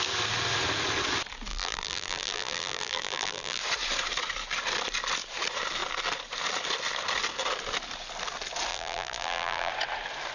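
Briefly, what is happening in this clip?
Zipline cable being pulled off its reel, a dense run of crackling, scraping and clicking as the coils unwind.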